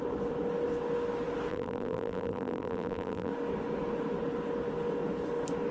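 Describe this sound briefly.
Steady background hum with one constant tone under a faint even noise, like a running air conditioner or fan.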